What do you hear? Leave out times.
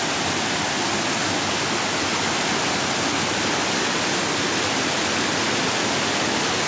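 Waterfall cascading over stepped rock ledges: a steady, loud rush of white water, unbroken throughout.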